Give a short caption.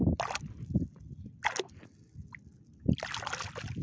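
A hand sloshing and splashing in shallow water while groping through the bottom mud for clams.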